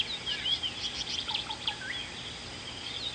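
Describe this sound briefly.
Wild birds calling and singing together.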